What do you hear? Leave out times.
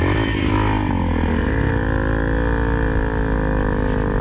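Single-cylinder four-stroke dual-sport motorcycle engine running as the bike rides through sand.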